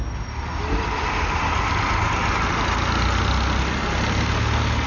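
Minibus engine idling steadily, a low hum, growing a little louder about a second in.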